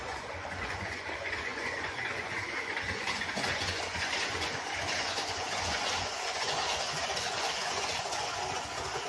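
HO scale model train running on the track, a steady rattling whir of wheels and motor that grows louder about a third of the way in as the train passes close by.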